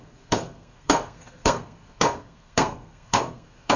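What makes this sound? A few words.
hammer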